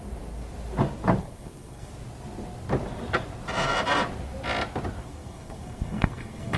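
Chevrolet Celta door window glass being handled: a few sharp knocks and clicks, with a short scraping rub of glass against the door channel about three to four seconds in. The glass is faulty and has slipped out of its rubber channel.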